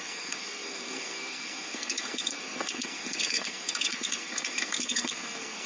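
Pen writing on a paper sheet on a table: a quick run of short scratches and taps from about two seconds in until past five seconds, with a single tap near the start and another near the end. Under it, the steady whir of the Supermicro SuperServer's fans runs on.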